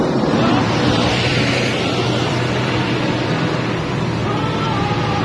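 A vehicle running steadily under a loud, even rushing of wind and road noise, with a low engine hum.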